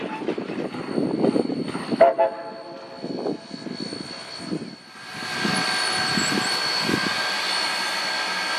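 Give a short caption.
Steam locomotive 493, a narrow-gauge 2-8-2, standing with steam venting from the top of its boiler.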